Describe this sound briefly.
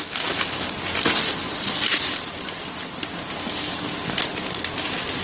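Plastic bubble-wrap packaging crinkling and rustling as it is handled and cut open with scissors.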